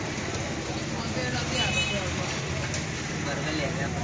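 Steady low rumble with indistinct voices over it.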